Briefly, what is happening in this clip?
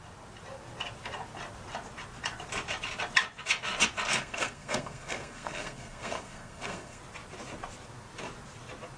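Hand work on the plastic cowl and trim under a car's hood.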